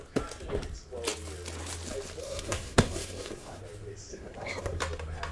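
A small metal trading-card tin being handled and opened: a few sharp clicks and knocks from the tin and its lid, with light rustling in between.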